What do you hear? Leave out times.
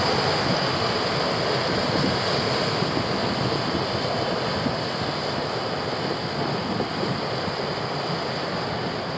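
Steady rushing noise of wind on the microphone over moving river water, slowly fading.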